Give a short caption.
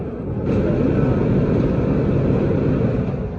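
Steady roar of a Boeing 787-9 cruising, heard inside the cabin: engine and airflow noise.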